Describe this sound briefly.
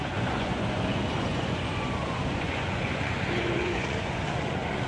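Heavy street traffic close by, with a truck and a bus passing within a few metres: engine and road noise.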